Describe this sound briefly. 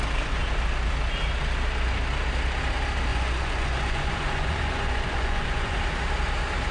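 Steady low rumble of a car in slow city traffic, heard from inside the cabin, with other vehicles' horns honking.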